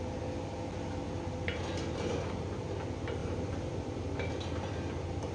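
Slotted spatula stirring a thick chicken curry in a metal pot, tapping against the pot a few times, over a steady low hum.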